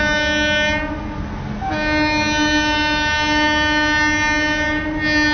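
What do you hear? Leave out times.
Train running past on the rails with a rumble and clickety-clack.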